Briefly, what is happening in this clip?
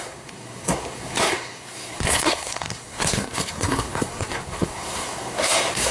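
Irregular sharp clicks and knocks, a dozen or more.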